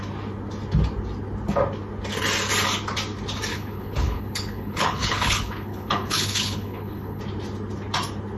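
Outer leaves being torn and peeled off a cabbage head: crisp rustling and crackling in several bursts. Twice, a dull thump of the cabbage against a wooden chopping board.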